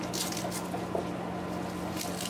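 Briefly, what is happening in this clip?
A head of garlic being pulled apart by hand: irregular papery crackles and snaps as the cloves break away, with small knocks as they are set down on a plastic cutting board. A steady low hum runs underneath.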